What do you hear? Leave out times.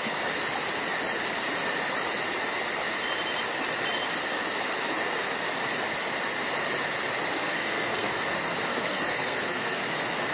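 Steady insect chorus, a continuous high trill with a fast, even pulsing above it, over a soft even hiss.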